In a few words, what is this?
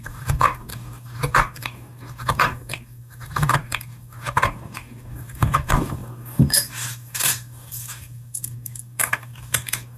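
woodworking hand tool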